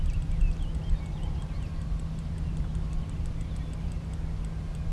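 Daiwa Certate spinning reel being cranked on the retrieve, giving a fast, even ticking, over a low rumble of wind on the microphone. Faint bird chirps sound in the background.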